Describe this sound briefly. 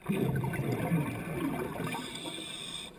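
Scuba diver breathing through a regulator underwater.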